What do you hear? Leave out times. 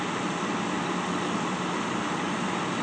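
Fire truck's diesel engine running steadily, a constant mechanical drone.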